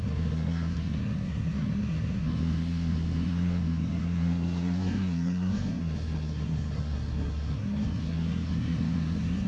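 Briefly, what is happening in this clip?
A CFMoto UForce 1000 side-by-side's V-twin engine runs continuously under throttle, its pitch rising and falling as it speeds up and eases off.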